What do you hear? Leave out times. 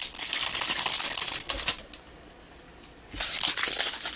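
Card pack wrapper being torn open and crinkled in repeated bursts.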